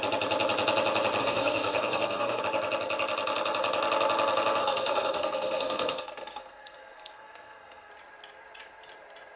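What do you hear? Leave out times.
Milling machine cutting gear teeth with a disc-type involute gear cutter in a gear blank: a loud, steady machining noise with a dense fine chatter from the cutter.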